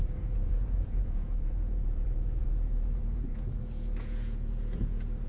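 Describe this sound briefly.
Interior cabin noise of an Audi A7 3.0 TDI V6 diesel driving on a wet road: a steady low rumble of engine and tyres while the car slows in traffic.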